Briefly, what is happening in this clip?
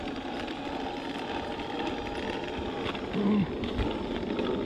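1/6-scale Armortek Tiger I model tank driving, its electric drive motors whining steadily over the clatter of its metal track links.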